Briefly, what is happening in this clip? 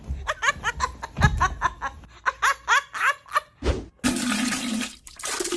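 A person laughing hard in quick, repeated bursts.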